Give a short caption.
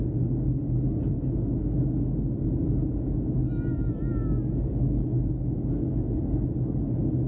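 Steady cabin rumble of a Boeing 737-800 on descent, heard inside the cabin from a window seat behind the wing: the CFM56-7B engines and airflow making a loud, even drone with a low hum.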